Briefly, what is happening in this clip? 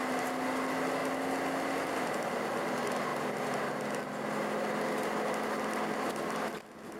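Karosa B731 city bus's diesel engine and drivetrain heard from inside the bus while it drives.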